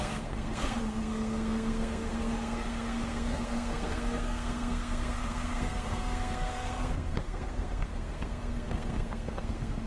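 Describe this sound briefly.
Spec E30 race car's BMW straight-six running hard at steady high revs.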